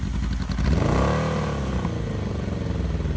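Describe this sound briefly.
1983 Kawasaki GPZ 750's air-cooled inline-four running through a LeoVince SBK aftermarket exhaust.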